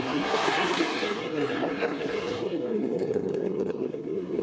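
Drag-race cars' engines running loud at the starting line, a dense steady rumble with wind buffeting the microphone.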